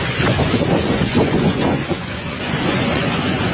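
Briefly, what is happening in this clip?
Wind buffeting a phone's microphone: a gusty low rumble and rush that rises and falls.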